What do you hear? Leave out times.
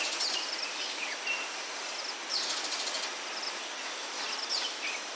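Wild birds chirping and whistling, many short calls with a few gliding notes, over a steady high hiss of ambient forest sound.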